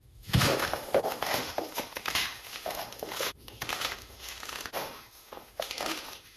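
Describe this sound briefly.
Hands crushing and crumbling dyed chalk blocks into powder: a dense, irregular run of crisp crunches and crackles.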